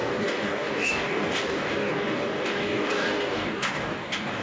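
Inside a moving railway passenger car: the steady rumble of the car running on the rails, with irregular sharp clacks and rattles every half second to a second.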